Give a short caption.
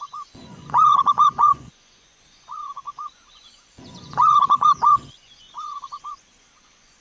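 Zebra dove (perkutut) cooing.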